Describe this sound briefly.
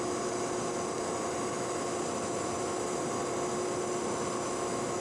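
DC TIG welding arc at 200 amps running a fill pass in a steel pipe groove.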